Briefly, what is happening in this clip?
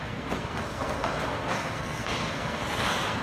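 Ice hockey practice.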